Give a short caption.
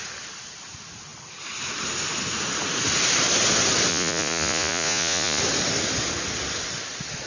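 Small waves breaking and washing on a shingle beach.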